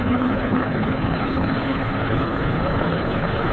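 Cabin noise inside a moving Trolza-5275.06 Optima trolleybus: a steady rumble of running and road noise with a low, even hum over it.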